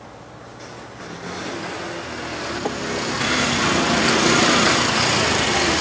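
Motorcycle engine growing louder as it approaches, loudest about four to five seconds in.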